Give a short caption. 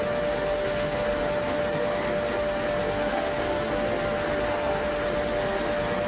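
Gas-fired crucible furnace running at full fire: a loud, steady rushing noise from the burner and its blower, with a constant mid-pitched hum.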